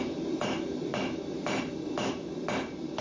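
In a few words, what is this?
hammer on anvil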